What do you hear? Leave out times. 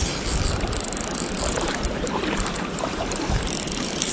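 Creek water rushing steadily, with an irregular low rumble of wind buffeting the microphone.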